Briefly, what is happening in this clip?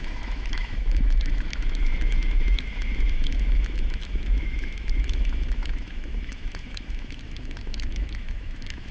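Wind buffeting an action camera's microphone while sliding downhill on snow: a continuous low rumble under an uneven hiss that swells and eases.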